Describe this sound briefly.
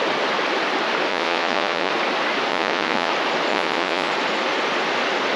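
Shallow, rocky mountain creek rushing steadily over stones and small rapids.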